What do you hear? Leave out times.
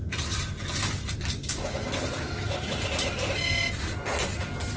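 Cash deposit machine's built-in receipt printer running in spells, with a few sharp clicks.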